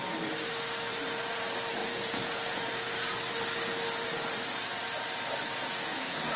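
Steady whirring machine drone with several steady tones in it, and a few faint scuffs about two and six seconds in.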